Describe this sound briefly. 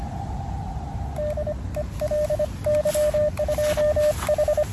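Morse code (CW) tones from an Elecraft KX2 transceiver's speaker on the 30 m band. Stretches of keyed beeps at a few slightly different pitches sound over a steady receiver hiss.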